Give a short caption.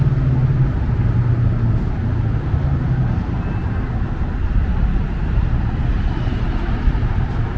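Street traffic with a motor vehicle's engine running, a steady low rumble whose pitch shifts slightly now and then.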